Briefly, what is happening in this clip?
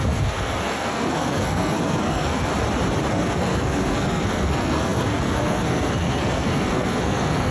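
Steady wash of ocean surf breaking on a rocky shore, an even hiss with no pauses.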